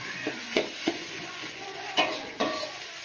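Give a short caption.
Metal spatula stirring and scraping fried rice in a metal wok over a steady frying sizzle. About five sharp clanks of the spatula against the pan ring briefly.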